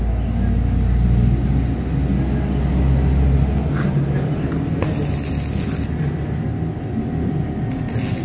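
Electric stick welder striking short tack welds on a loose part of a Yamaha NMAX magneto rotor: the arc crackles in two bursts, one about five seconds in lasting about a second and a shorter one near the end. The welds are meant to stop the part working loose and knocking. A steady low hum runs under the first four seconds.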